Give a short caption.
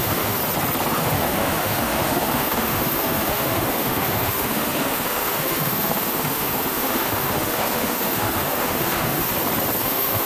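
Sikorsky MH-60 Seahawk helicopter close by, hovering and setting down on a ship's flight deck: loud, steady rotor and turbine noise.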